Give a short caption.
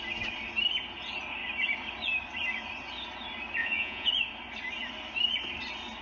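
Woodland birdsong from a wildlife video playing on a television: many small birds chirping in quick, overlapping calls, without a break.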